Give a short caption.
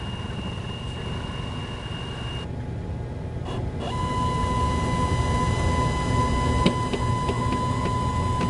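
Mini mill's spindle motor running with a steady whine. It drops out briefly.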